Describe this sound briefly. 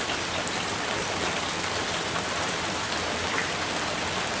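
Steady rain falling: an even hiss with scattered sharp ticks from individual drops.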